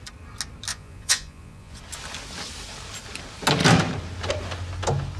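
A few small clicks, then a wooden door's handle and latch clacking as the door is pulled open, loudest about four seconds in, with a couple of lighter knocks after.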